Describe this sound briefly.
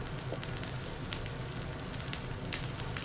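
Meat sizzling on a tabletop yakiniku grill plate: a steady frying hiss with scattered sharp pops and crackles.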